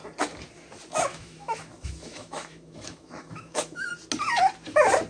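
One-month-old Cavalier King Charles spaniel puppies whimpering, with a few short high squeals near the end, over scattered light scratches and knocks as they move about the floor and the wooden box.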